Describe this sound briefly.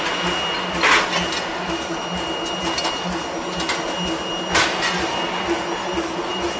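Axial closed die rolling machine running with a steady drone and a high whine as it rolls a red-hot steel ring, with several sharp metallic knocks at irregular intervals.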